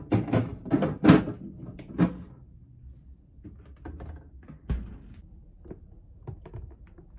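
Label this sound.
kitchen handling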